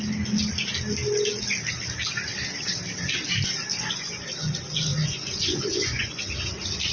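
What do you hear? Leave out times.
Heavy rain falling steadily, a dense patter of many drops.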